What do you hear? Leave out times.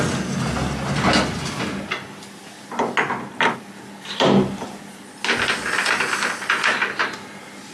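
Metal clicks and knocks of tooling being handled and fitted on a lathe's toolpost.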